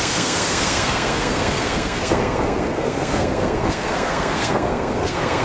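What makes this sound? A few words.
wind noise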